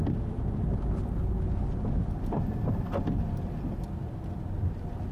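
Car cabin noise, a steady low engine and road rumble, as the car rolls in second gear with the accelerator released.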